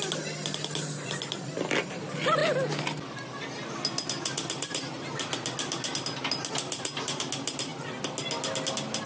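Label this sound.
metal tapping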